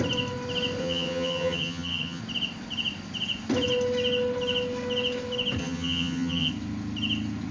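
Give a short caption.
Stepper motors driving a vending-machine gantry whine at a steady pitch in three separate moves, each starting with a click.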